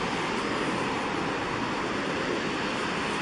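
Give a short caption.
Twin Falls, a 31-foot waterfall, giving a steady rush of falling water.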